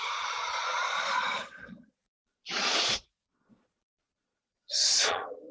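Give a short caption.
A person breathing hard while dancing.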